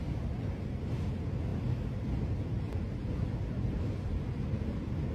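Mudflow streaming down a channel after heavy rain: a steady, loud, low rushing rumble with no breaks.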